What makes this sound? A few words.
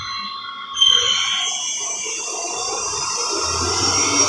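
milling machine spindle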